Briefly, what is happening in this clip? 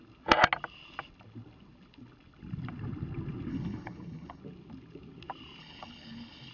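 A diver breathing through a scuba regulator underwater: a short hiss of inhalation.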